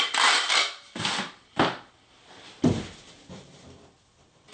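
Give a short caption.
Hard clinks, clatters and knocks of porcelain wall tile and plastic leveling clips being set by hand.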